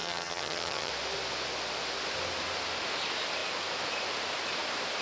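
Rocky mountain stream rushing over boulders and small cascades: a steady, even rush of water.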